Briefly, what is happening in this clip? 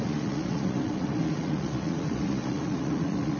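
Vegetables stir-frying in a wok over a steady low drone from the stove, which runs on without a break.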